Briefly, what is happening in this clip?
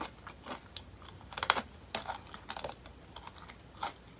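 Crunching and chewing of crispy deep-fried chicken-wing 'tulips' being bitten into. Sharp, crackly crunches come in several bunches, with quieter chewing between them.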